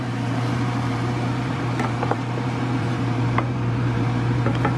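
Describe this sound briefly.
Blended tomato sauce hitting a pan of hot toasted rice.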